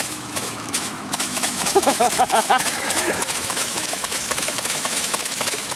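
Dry grass and reed stalks rustling and crackling in many small clicks as hands work down among them.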